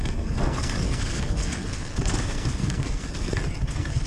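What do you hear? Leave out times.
Mountain bike ridden fast down a leaf-covered dirt trail: tyres rolling and crunching over fallen leaves, roots and rocks, with the bike clattering in frequent clicks and knocks. A heavy low rumble of wind on the camera microphone runs under it.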